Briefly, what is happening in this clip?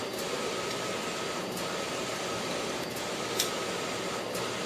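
Wide-format inkjet printer printing.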